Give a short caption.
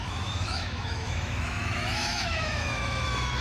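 Arrma Limitless 6S RC car's brushless electric motor whining as it is driven, its pitch rising and falling over and over as the car accelerates and slows.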